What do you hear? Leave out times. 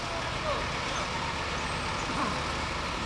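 Diesel bus engines running at a street bus stop with general traffic noise.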